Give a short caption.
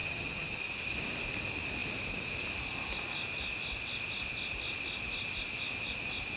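Steady evening chorus of insects in two high, unbroken shrill bands.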